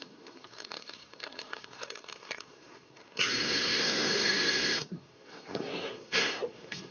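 Makita cordless drill spinning a countersink bit into plywood, a steady whine lasting about a second and a half that starts and stops abruptly. It is cutting a countersunk recess so a screw head will sit flush. Light clicks come before it.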